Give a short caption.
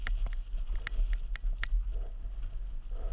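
Mountain bike running fast down a rough dirt trail: wind buffeting the helmet-mounted microphone.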